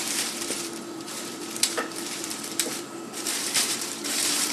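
Clear plastic sterile drape rustling and crinkling in on-and-off bursts as it is handled over a surgical microscope's eyepieces, with a few sharp clicks about one and a half and two and a half seconds in. A faint steady hum runs underneath.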